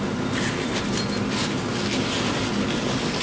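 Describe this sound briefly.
Soft rustling and rubbing of a paper towel wiping a metal air-cylinder part held in gloved hands.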